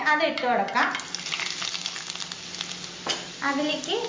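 Sliced ginger sizzling in hot oil in a pan. A steady crackling hiss starts about a second in.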